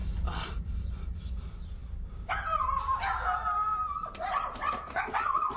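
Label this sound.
dog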